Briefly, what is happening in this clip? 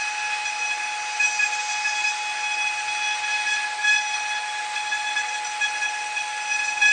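High-speed CNC engraving spindle cutting brass: a steady high-pitched whine made of several fixed tones over a cutting hiss.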